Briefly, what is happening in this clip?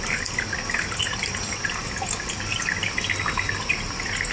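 Cat crunching dry kibble from a stainless steel bowl: a steady stream of small, irregular crunches.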